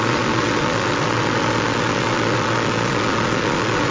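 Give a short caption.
Steady hum and rush of an electric fan running.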